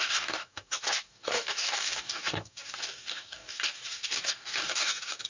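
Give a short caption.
Scissors snipping through a sheet of A4 paper, with the paper rustling as it is turned and handled.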